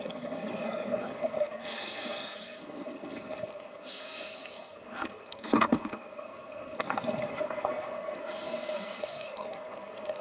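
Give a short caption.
Scuba regulator breathing heard underwater.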